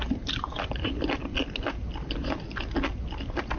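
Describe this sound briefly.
Close-miked chewing of a mouthful of enoki mushrooms in a spicy red sauce.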